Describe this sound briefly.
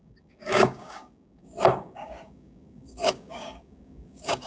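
Miniature kitchen knife slicing firm yellow food into thin strips on a small wooden cutting board: about ten separate cuts, each a short knock of the blade against the board.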